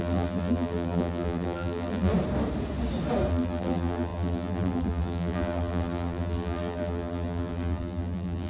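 London Underground S Stock train pulling out of the platform: a steady rumble of wheels on rail with a couple of sharp clicks. It fades over the last few seconds as the train draws away.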